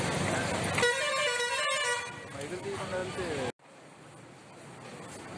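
Outdoor street noise and chatter, with a vehicle horn sounding for about a second, a second in. The sound cuts off suddenly a little past halfway and comes back quieter, slowly growing louder.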